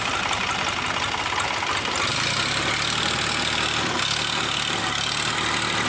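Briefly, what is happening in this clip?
Longtail (shrimp-tail) boat engine running steadily while driving a barge under way.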